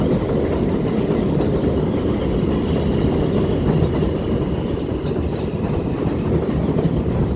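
Steady heavy rumble of wind buffeting the microphone on a moving electric motorcycle.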